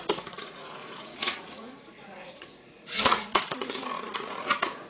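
Two metal-wheeled Beyblade spinning tops, Storm Pegasus and Flame Sagittario, spinning in a plastic basin and clacking against each other and the basin wall in sharp, irregular clicks, with a loud click at the start and a rapid run of clashes about three seconds in.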